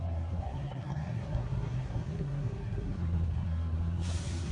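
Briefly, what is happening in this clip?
Volvo B7RLE bus with a ZF automatic gearbox pulling away, heard from inside the saloon.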